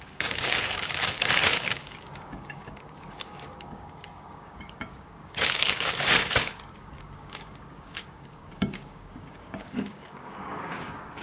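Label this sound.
plastic bag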